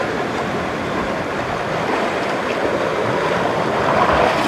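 Sea surf washing steadily, swelling a little near the end.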